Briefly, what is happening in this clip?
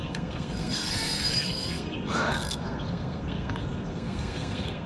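A Daiwa 2000-size spinning reel being cranked while a hooked fish is played on a light rod, giving soft reel and line handling noise. Insects and birds chirp in the background.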